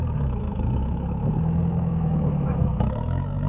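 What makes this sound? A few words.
off-road vehicle engine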